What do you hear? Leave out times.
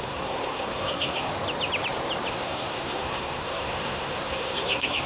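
Small songbirds chirping.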